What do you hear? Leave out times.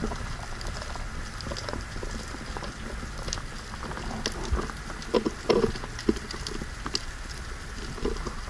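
Underwater ambience picked up by the camera.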